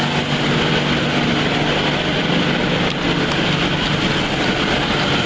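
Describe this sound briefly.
Chiller plant with two reciprocating piston compressors, one 30-ton and one 20-ton, running together: a steady machinery drone with a low hum.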